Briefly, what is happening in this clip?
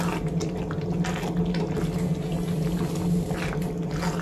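A silicone spatula stirring paneer cubes through thick curry gravy in a non-stick pan: irregular wet squishing and light scraping strokes. A steady low hum runs underneath.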